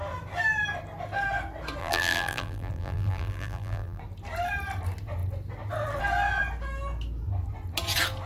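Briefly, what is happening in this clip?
Chickens calling.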